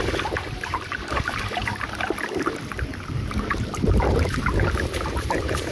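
Feet splashing and sloshing through a shallow stream as two people wade in it. Wind buffets the microphone, strongest about four seconds in.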